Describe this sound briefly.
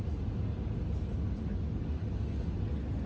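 Steady low rumble of engines and rushing air inside an Airbus A320's cabin over the wing on short final approach, moments before touchdown.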